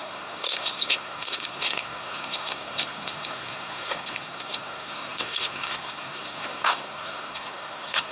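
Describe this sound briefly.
Kittens scrabbling and playing close by: irregular sharp scratches, clicks and short rustles of paws and claws on old wooden boards and in leaves and twigs.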